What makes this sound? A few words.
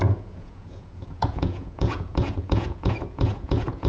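rubber stamp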